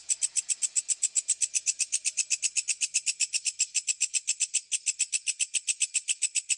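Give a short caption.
Walang kecek, a singing grasshopper, trilling in a fast, even train of high, rasping pulses, the tight-paced "speed rapat" trill used as training audio for songbirds.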